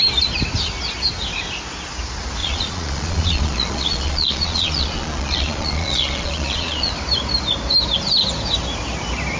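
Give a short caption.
Wild birds chirping in many quick short notes over a low rumble.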